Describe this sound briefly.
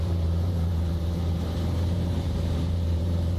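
Piston engine and propeller of a light airplane droning steadily in cruise, heard from inside the cabin.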